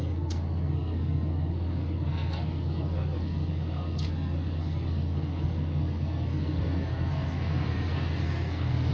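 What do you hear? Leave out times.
Steady low hum of an electric desk fan running, with occasional light clicks of a plastic spoon against a food container.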